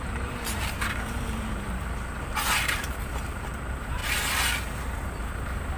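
A plastic spatula scrapes petis sauce around a cobek mortar and onto fruit. There are about four short, hissing scrapes, the longest about two and a half seconds in and near four and a half seconds in.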